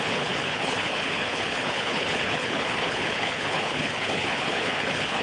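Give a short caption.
A steady, even hiss of background noise with no distinct events.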